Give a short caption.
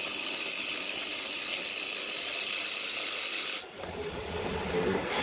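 Wooden rails knocking together as they are handled on a table.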